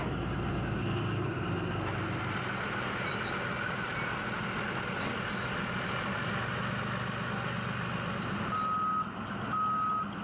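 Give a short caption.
Leopard 2 tank's V12 diesel engine running steadily.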